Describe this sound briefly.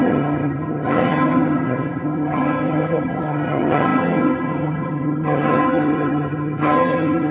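Lund Cathedral's church bells ringing together in a continuous peal, calling to High Mass.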